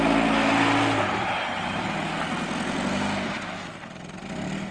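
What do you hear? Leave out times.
Volvo 740's engine running as the car drives off and comes back, newly revived after standing six years.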